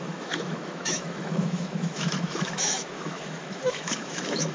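Drift boat being rowed on a fast river: a steady rush of moving water, broken by scattered short splashes and knocks from the oars.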